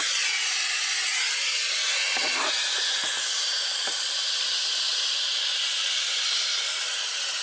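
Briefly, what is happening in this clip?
Numatic Henry cylinder vacuum cleaner running, its hose nozzle sucking air over a fabric car seat with a steady rushing hiss and a few short scrapes of the nozzle on the cloth.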